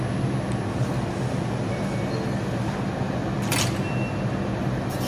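New York City subway train standing at the platform with the doors closing, its equipment giving a steady low hum. A short hiss of air comes about three and a half seconds in.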